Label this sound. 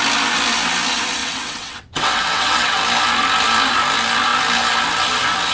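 power drill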